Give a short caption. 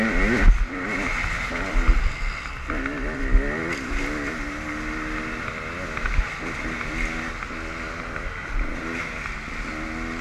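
Dirt bike engine revving up and dropping back again and again while riding a trail, its pitch climbing with each burst of throttle, with occasional knocks from the ride.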